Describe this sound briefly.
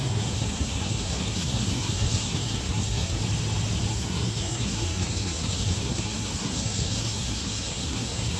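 Steady summer insect chorus, a continuous high-pitched drone, over a low steady rumble.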